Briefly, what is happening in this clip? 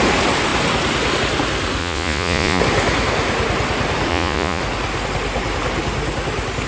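Small waves washing up a shallow sandy beach: a steady rush of surf that swells and eases a couple of times.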